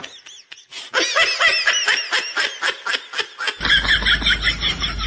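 High-pitched giggling laughter in quick repeated notes, about five a second, starting about a second in. A low hum joins it for the last two seconds.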